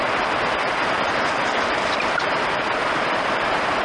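Steady background hiss with two short, high squeaks about two seconds in, from a wild rabbit.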